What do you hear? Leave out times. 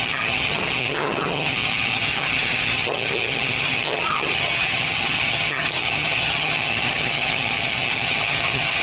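Wood rubbing and scraping against wood, with a few knocks, as a ring of wooden staves is handled and fitted, over a low steady hum.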